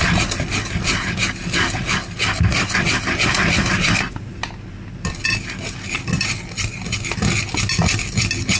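A utensil stirring and scraping thick mascarpone cream in a mixing bowl, working the lumps out. Steady scraping for about four seconds, with a dull thump partway through, then a brief pause and scattered scrapes and clinks against the bowl.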